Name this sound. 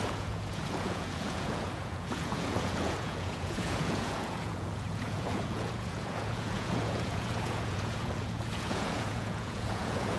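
waves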